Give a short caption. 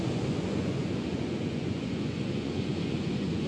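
Steady wash of surf on a sandy beach, with some wind noise on the microphone; the level swells and eases slightly.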